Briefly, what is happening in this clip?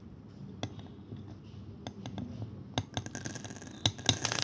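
Small glass jars with plastic caps being handled in a clear plastic storage box: scattered clicks and clinks.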